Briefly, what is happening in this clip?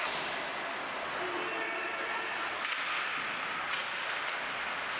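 Ice hockey play in an arena heard from the stands: a steady wash of skates on the ice and crowd noise, with several sharp cracks of sticks on the puck and the puck against the boards.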